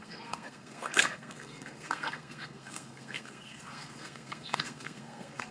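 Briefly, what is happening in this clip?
Two small dogs play-wrestling, with faint scuffling and short sharp sounds from the tussle.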